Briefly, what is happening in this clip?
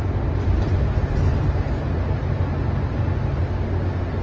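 Cabin noise of a Mercedes-Benz O530 Citaro single-deck bus on the move: a steady low drone of its diesel engine and tyres on the road.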